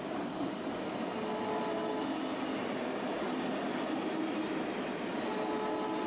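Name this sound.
steam train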